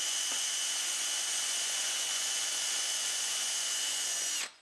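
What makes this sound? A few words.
drill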